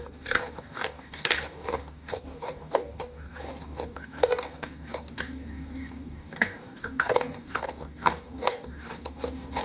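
Close-up biting and chewing of wet chalk: irregular crisp crunches and crumbling clicks, several a second, as pieces are bitten off and chewed.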